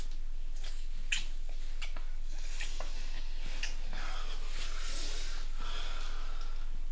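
Heavy breathing and gasps of a couple having sex, with soft rustles and small clicks, over a steady low hum.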